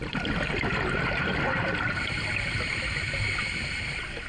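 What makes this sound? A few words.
scuba bubbles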